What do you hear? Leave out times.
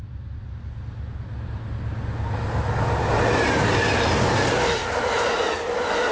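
Amtrak Southwest Chief passing at speed.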